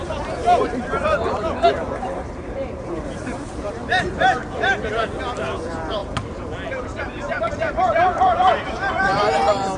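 Voices calling out during a soccer match over a background of crowd chatter, with louder shouts about half a second in, in the middle and near the end.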